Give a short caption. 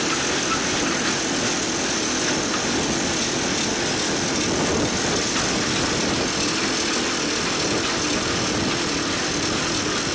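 DL2 motor draisine running steadily along the rails, its engine noise constant and loud with no change in speed.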